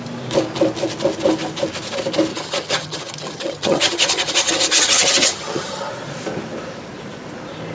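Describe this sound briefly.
Bristle brush scrubbing acrylic paint and gel medium across paper on a board, in two long spells of quick strokes.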